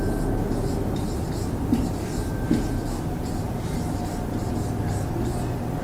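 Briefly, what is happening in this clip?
Marker pen writing on a whiteboard: a run of short strokes.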